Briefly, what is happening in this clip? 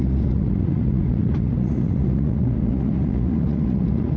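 Loud, steady low rumble of engine and airflow noise inside a Boeing 737 airliner's cabin during the landing approach.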